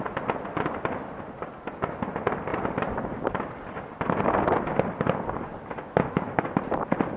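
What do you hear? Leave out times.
Fireworks display.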